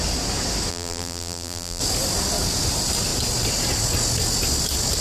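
Steady high-pitched insect drone over a low street rumble, with a few faint clicks a little past halfway.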